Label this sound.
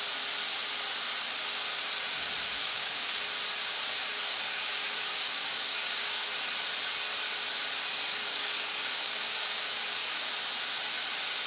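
paint sprayer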